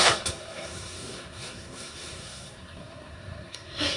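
A brief rustle of movement close to the microphone, then a low hiss, and a second, shorter rustle about four seconds in.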